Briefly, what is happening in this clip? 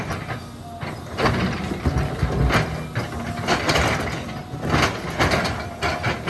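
John Deere hydraulic excavator working: its diesel engine runs steadily under load, with a whine that comes and goes, while the bucket digs and scrapes through earth and brush, giving repeated knocks and crunches.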